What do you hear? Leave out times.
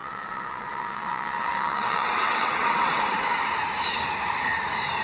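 A LEGO train runs on plastic LEGO track, approaching and passing close by.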